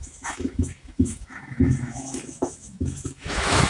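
Marker pen squeaking and scratching on a whiteboard in short, faint strokes as words are written, followed near the end by a brief rising hiss.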